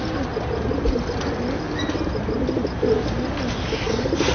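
Pigeons cooing, a low coo that rises and falls about once a second over and over. Near the end a brief rustle comes as a cardboard box is handled.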